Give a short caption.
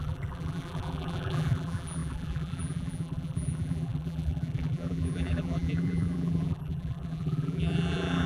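Road traffic: a steady low engine rumble of passing and running vehicles.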